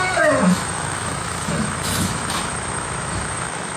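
An animal's short cry, falling steeply in pitch over the first half-second or so, then quiet room tone.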